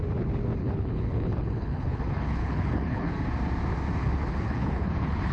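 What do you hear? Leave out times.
In-car sound of a Ford Crown Victoria race car's V8 running hard around an oval. The engine note swells and fades repeatedly, full throttle on the straights and easing off into the turns, over steady wind and road noise.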